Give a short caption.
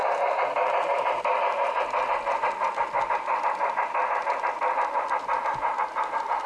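Garden-railway model train running along the track.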